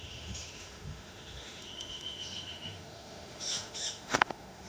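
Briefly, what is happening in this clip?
Birds chirping and trilling over steady outdoor background noise.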